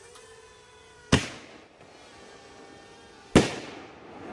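Excalibur consumer artillery shell fired from a mortar tube on a drone: a sharp bang of the lift charge about a second in, then a louder bang about two seconds later as the shell breaks high overhead, with a rumbling trail after it. A faint steady hum of the hovering drone lies underneath before the first bang.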